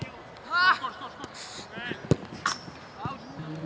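Short shouts from footballers calling during a passing drill, with several sharp thuds of a football being kicked, the loudest a little over two seconds in.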